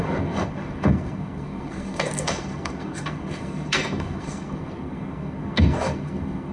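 A few soft knocks and clicks as toys are put into a white toy-storage shelf's compartment and knock against its panel and floor: a low thump about a second in, lighter clicks in the middle, and the loudest thump near the end, in an otherwise quiet room.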